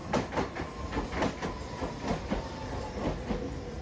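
Hiroshima Electric Railway tram rolling past close by, its wheels clacking over the rail joints, often in quick pairs, under a faint steady whine.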